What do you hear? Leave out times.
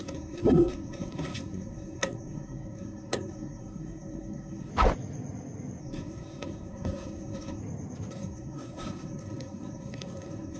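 A few short knocks and taps against a cardboard box.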